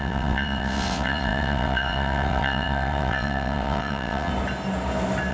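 A pair of SD70M-2 diesel-electric locomotives, each with an EMD 710 two-stroke V16, passing close by at the head of an intermodal freight train: a steady low engine drone over wheel and rail noise. A bell rings repeatedly through it, about three strikes every two seconds.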